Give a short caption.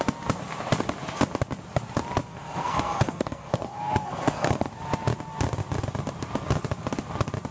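Aerial fireworks display.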